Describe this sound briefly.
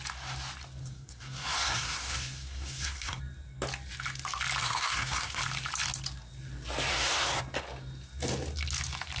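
Wet white lime and colour stones crunching and crumbling as hands squeeze them under milky water, with splashing and sloshing in the bowl. The sound comes in irregular bouts with brief louder peaks.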